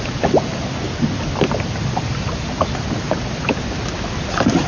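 Water lapping and lightly splashing against the side of a small fishing boat, with scattered soft ticks and drips at irregular intervals.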